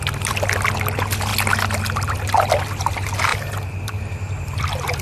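Water sloshing and splashing in irregular bursts as a plastic gold pan is dipped and rocked under the surface of a muddy puddle, washing the light sediment off the top. A steady low hum runs underneath.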